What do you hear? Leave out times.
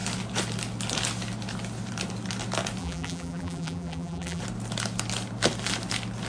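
Plastic courier mailer bag crinkling and rustling as a garment is pushed inside and the bag is handled and pressed flat, with scattered sharp crackles, under a steady low hum.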